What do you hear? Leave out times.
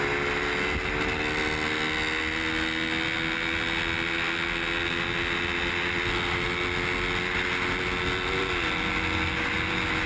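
Motorcycle engine heard from the bike itself while riding at speed, with a continuous rush of wind and road noise.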